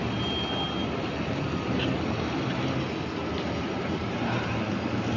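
Shielded metal arc (stick) welding with an E6013 electrode on a steel pipe flange: the arc crackles and sizzles steadily without a break.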